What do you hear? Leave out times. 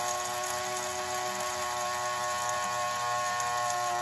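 Capresso one-touch blade coffee grinder grinding coffee beans while standing on a table.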